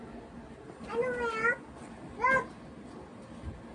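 Two short high-pitched cries over low room noise. A longer one comes about a second in, and a brief, louder one follows about a second later.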